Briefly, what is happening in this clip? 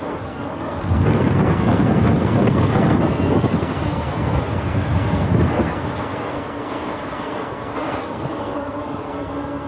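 Wind buffeting the microphone of a camera on an electric mountain bike ridden at about 26 mph, with tyre noise from the pavement and a faint steady hum underneath.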